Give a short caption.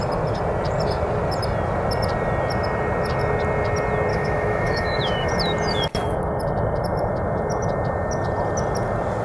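Steady distant jet-engine rumble from airliners on the runway and taxiway.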